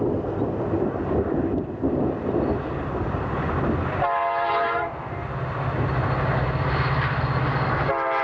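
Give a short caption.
Amtrak passenger train passing.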